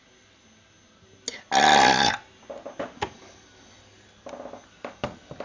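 A man belches loudly once, for under a second, about one and a half seconds in. A run of light clicks and knocks follows as a resin model mini-nuke is picked up and handled.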